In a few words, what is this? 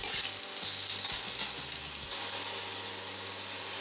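frying food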